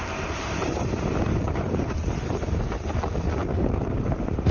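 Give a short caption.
Wind buffeting the microphone over the steady noise of a motorboat running across open water, with three brief louder bursts.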